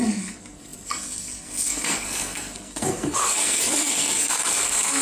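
Hard plastic pipe connectors clicking and clattering while a plastic bag rustles as a hand rummages through them; a few sharp clicks come between about one and a half and three seconds in, followed by steady bag rustling. A baby makes a short falling vocal sound near the start.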